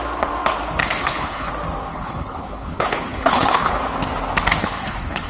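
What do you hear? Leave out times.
Aerial fireworks bursting in quick succession: a near-continuous run of sharp bangs and crackling that comes in dense waves, swelling and easing off several times.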